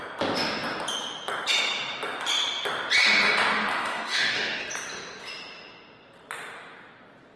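Table tennis rally: the plastic ball clicks off the rubber bats and bounces on the table, about two hits a second, echoing in the hall. The rally ends with a last click about six and a half seconds in.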